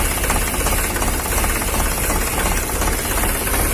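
Iseki NT540F tractor's diesel engine idling steadily with an even, regular pulse, an engine the inspector judges to be running normally.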